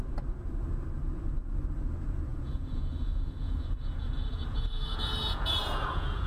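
Steady low road and engine rumble of a car driving, as picked up by a dashcam inside it. A high, thin whine joins about three seconds in, and the noise brightens a little around five to six seconds.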